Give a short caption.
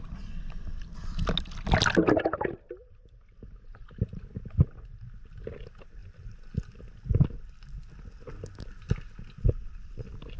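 Seawater sloshing and splashing right at the microphone while it rides the surface chop.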